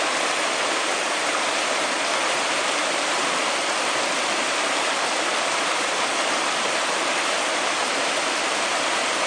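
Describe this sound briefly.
A shallow rocky stream splashing over stones and pouring down a small cascade into a pool: a steady, even rush of water.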